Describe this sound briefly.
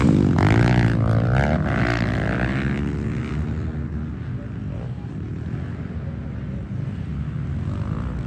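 Several pit bikes racing on a dirt track, their small engines revving hard and easing off over and over, the pitch climbing and dropping in repeated waves.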